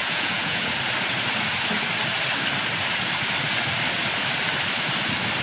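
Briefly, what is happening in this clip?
Water from garden waterfalls splashing and trickling into ponds.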